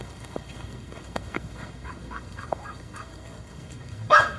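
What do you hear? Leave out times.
Cattle lowing now and then in a livestock yard, short low calls.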